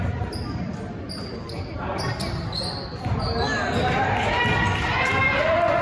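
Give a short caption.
A basketball dribbling on a hardwood gym floor, with shouting voices through the echoing gym.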